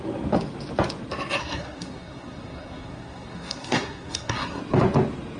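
Scissors snipping and clicking: two clusters of a few sharp clicks, about half a second in and again from about three and a half seconds in.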